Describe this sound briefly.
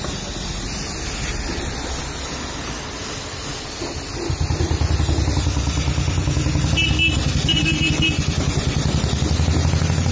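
Pressure washer running, its water jet hissing against the car's body and the muddy ground, over the steady hum of the washer's pump.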